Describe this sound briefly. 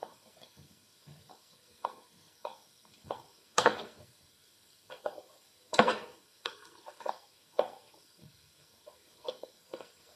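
Irregular clicks and knocks of a screwdriver and hands working at the screws of an old Sony record deck's wooden cabinet.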